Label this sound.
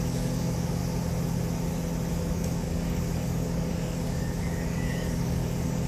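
machine hum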